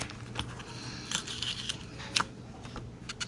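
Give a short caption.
Plastic blister pack and cardboard backing card of a set of Boyesen Power Reeds being handled, giving scattered crinkles and small clicks.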